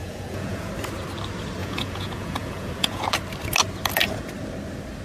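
A quick run of about five sharp plastic clicks about three seconds in, as fingers pinch the latch of the steering wheel's brown multi-pin electrical connector and work it loose.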